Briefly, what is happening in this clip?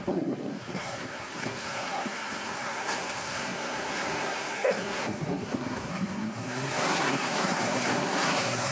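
Off-road 4x4's engine and water splashing as the vehicle wades through a muddy pool.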